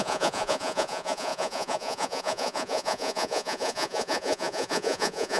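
A small folding hand saw cutting through a thin wooden branch with quick, even back-and-forth strokes.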